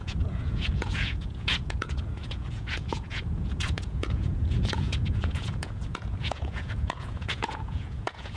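A pickleball rally: sharp hollow pops of paddles striking a plastic ball, coming irregularly about twice a second, mixed with shoes scuffing on the hard court, over a steady low rumble.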